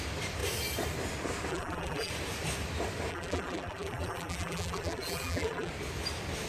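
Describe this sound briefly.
Freight cars of a mixed manifest train (covered hoppers, tank cars, boxcars) rolling steadily past: a continuous low rumble of steel wheels on rail with frequent clickety-clack from wheels crossing rail joints.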